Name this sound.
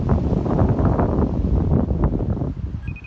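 wind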